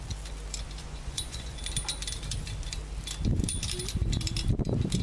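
Glowing charcoal embers crackling in a steel fire bowl: scattered sharp clicks and tinkling ticks. A louder, rougher low rumble comes in about three and a half seconds in.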